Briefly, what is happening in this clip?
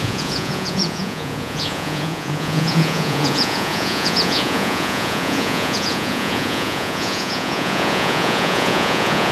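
Rural outdoor ambience: a steady hiss with scattered short bird chirps.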